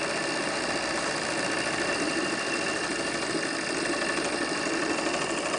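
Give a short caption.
A 32 mm gauge live steam model locomotive running light on a stand, its wheels turning freely: a steady, fast mechanical chatter of the cylinders and valve gear with hissing steam. It is the engine's first run under its own steam, and the exhaust is still wet.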